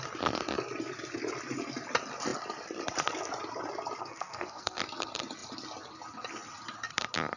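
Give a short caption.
Catfish thrashing and splashing at the surface of a crowded concrete pond: a continuous churning of water broken by many sharp, irregular splashes.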